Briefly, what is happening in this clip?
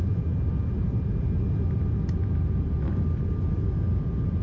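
Steady cabin noise inside an Embraer 190 airliner in its climb: a deep, even rumble of airflow and its two GE CF34-10E turbofan engines, with faint steady whining tones above it.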